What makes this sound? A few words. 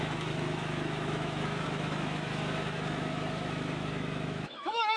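lawn tractor engine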